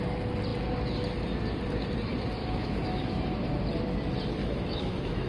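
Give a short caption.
City park ambience: a steady low rumble of traffic with frequent short, high, falling chirps from small birds.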